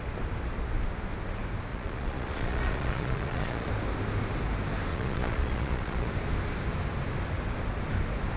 Walking through the Street, Environmental sounds, Motorcycle sound, Traffic Sound, Binaural recordings, Zoom H4n+ Soundman OKM II